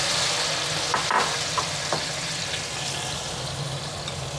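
Diced tomatoes sizzling in hot oil in an aluminum pot while being stirred with a spatula; the sizzle slowly dies down as the tomatoes cool the oil. About a second in, the spatula knocks against the pot four times, the second knock the loudest.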